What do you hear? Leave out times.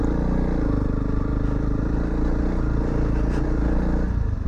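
Honda CRF300 Rally's single-cylinder four-stroke engine running under load as the bike is ridden off-road.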